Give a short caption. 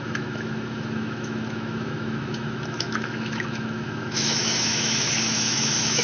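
Tap water running into a sink of soapy water.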